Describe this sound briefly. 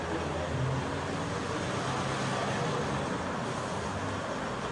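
City street traffic noise, a steady hum.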